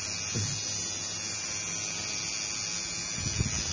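Electric tattoo machine buzzing steadily as the needle works ink into skin, with a rougher, lower sound joining in near the end.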